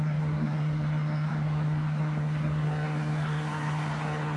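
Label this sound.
street traffic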